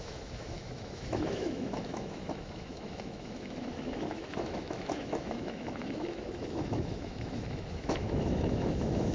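Wind buffeting a bike-mounted camera's microphone over the low rumble of bicycle tyres rolling on a dirt road, with a few sharp clicks and rattles from bumps about a second and a half, five and eight seconds in.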